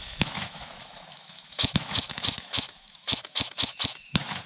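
Airsoft rifles firing single shots as sharp cracks: two near the start, then an irregular run of about a dozen between two and four and a half seconds in.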